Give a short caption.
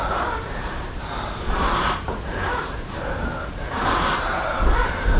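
A man breathing hard, out of breath from exertion.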